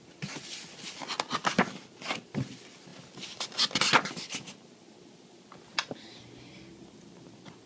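Paper rustling and crinkling as loose sheets and a booklet are handled, in a quick run of short scrapes and crackles for about five seconds, then one sharp click and quieter.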